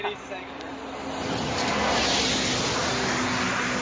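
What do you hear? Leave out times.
A bus passing close by on the road.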